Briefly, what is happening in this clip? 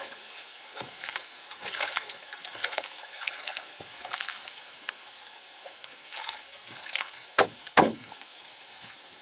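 Sharp knocks and clatter in a boat.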